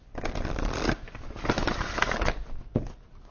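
A deck of tarot cards being shuffled by hand: two spells of papery rustling and card slaps, followed by a single tap near the end.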